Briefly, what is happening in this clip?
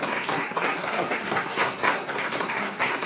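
Audience applauding: many hands clapping together in a dense, steady round.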